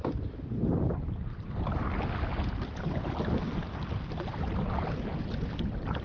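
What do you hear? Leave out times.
Wind buffeting the microphone over water slapping and sloshing around a Viking Profish Reload fishing kayak as it is paddled through chop.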